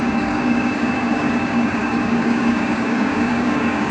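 KAESER SK27T rotary screw air compressor running steadily: an even mechanical hum with a low drone.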